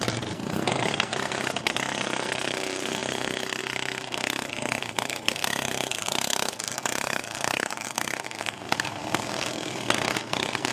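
Racing go-kart engine running, its pitch falling steadily over several seconds, with scattered sharp knocks throughout.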